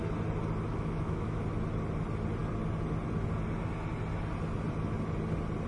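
A steady low mechanical drone, with one sharp click near the end.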